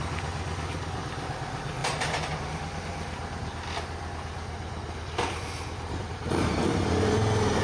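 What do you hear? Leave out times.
Yamaha Road Star Warrior's V-twin engine idling with a steady beat.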